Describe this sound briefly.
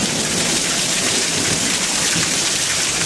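Heavy downpour in a thunderstorm, with rain pounding and water pouring off the roof edge.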